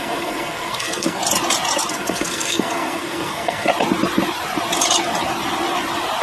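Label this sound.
coffee grinder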